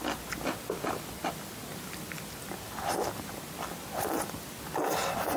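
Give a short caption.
Close-up eating sounds: crisp crunching bites of yellow pickled radish (danmuji).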